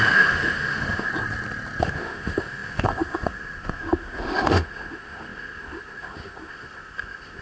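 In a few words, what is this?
wind noise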